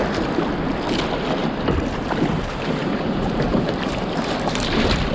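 Water splashing and washing against the side of a boat as a hooked fish churns at the surface alongside, with wind on the microphone and a few sharp splashes or knocks.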